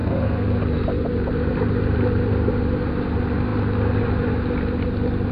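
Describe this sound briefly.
A steady low mechanical drone with a constant hum, like an engine running nearby.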